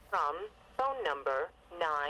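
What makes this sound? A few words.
voice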